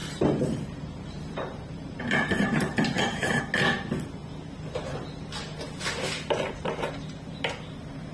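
Kitchen utensils and dishes clinking and knocking as they are handled at the pan: a knock shortly after the start, a busy run of clinks about two to four seconds in, then a few scattered taps.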